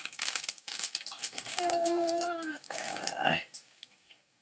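Plastic packaging crinkling and clicking as a wrapped item is handled and opened by hand, with a short steady tone about two seconds in that dips at its end.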